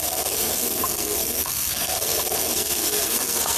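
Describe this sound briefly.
Okonomiyaki batter sizzling steadily on a hot electric griddle while more batter is ladled on and spread.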